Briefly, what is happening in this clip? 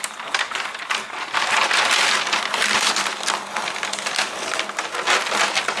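Brown masking paper and masking tape being peeled off a freshly spray-painted panel and crumpled, with dense crinkling and tearing rustles.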